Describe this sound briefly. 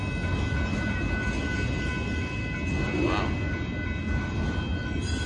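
Union Pacific freight train of autorack cars rolling past at a grade crossing, with a loud, steady rumble of wheels on rail.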